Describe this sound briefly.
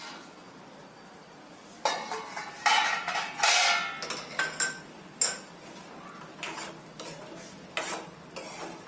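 Steel kitchen clatter: a stainless-steel lid is lifted off a kadhai with pot tongs.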